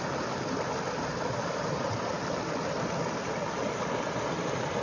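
Steady rush of flowing water, an even hiss with little low rumble, which cuts off suddenly near the end.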